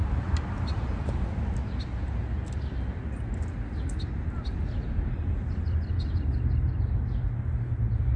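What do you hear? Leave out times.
Steady low wind rumble buffeting the microphone.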